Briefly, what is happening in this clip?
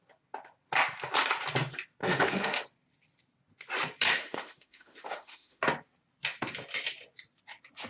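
Hands handling trading cards and a cardboard card box on a counter: irregular rustling, sliding and light knocks in short bursts with small gaps.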